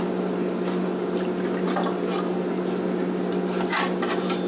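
Lemon juice and zest dripping and trickling from a plastic measuring cup into a pot of pasta in cream sauce, with a few faint clicks and a short knock about four seconds in. A steady low hum runs underneath.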